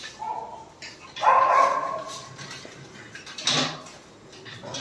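Dogs barking: four separate barks, the loudest and longest, a drawn-out bark about one and a half seconds in, and a sharp short bark near four seconds.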